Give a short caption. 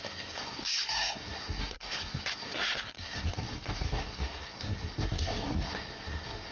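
Puppy batting and chasing a toy football across carpet: scattered soft knocks and scuffles.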